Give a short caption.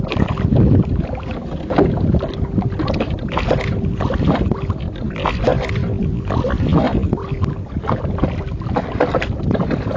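Wind on the microphone and water noise aboard a small wooden outrigger canoe, with many irregular knocks and clicks from the hull and fishing tackle while a fish is played on a light spinning rod.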